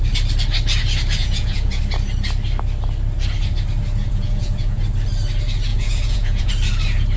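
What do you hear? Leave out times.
Steady low drone of the ferry's engine with wind noise, and black-headed gulls calling.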